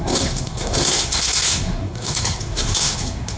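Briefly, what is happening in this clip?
Valk Power 3x3 speed cube clicking as its layers are turned by hand.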